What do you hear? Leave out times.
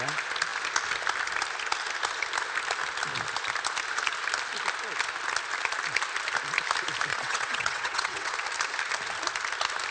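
Audience applauding.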